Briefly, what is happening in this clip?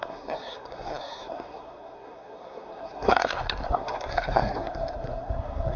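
River current rushing and gurgling around a wading angler, with splashes and handling noises as a small fish is brought in at the surface.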